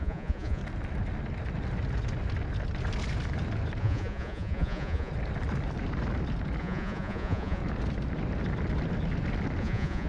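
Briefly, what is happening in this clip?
Loud wind noise buffeting a GoPro camera's microphone.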